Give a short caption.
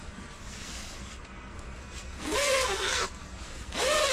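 Steady low hum of a running diesel tent heater.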